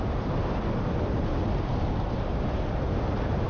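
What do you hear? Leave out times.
Car driving on a wet road: steady tyre and wind noise.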